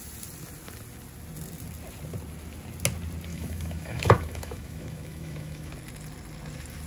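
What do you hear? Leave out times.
Butter melting and sizzling in a nonstick frying pan while a wooden spatula stirs it, knocking against the pan a few times.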